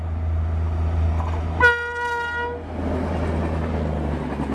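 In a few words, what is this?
passenger train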